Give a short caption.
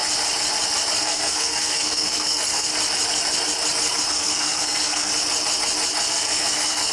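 Cylinder boring bar running steadily, its motor whirring with a fast, even pulsing as the cutter turns in the bore of a two-stroke cylinder.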